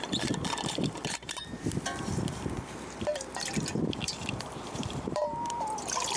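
Water poured from a bottle into a metal canteen cup, splashing and trickling, after a few clicks and taps as the bottle cap is unscrewed.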